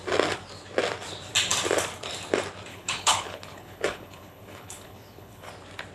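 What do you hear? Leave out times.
Hard white tabashir (banslochan) pieces bitten and chewed close to the mouth.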